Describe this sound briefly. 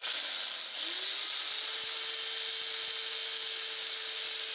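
Handheld electric drill with a 2 mm bit drilling a pilot hole into a metal tube.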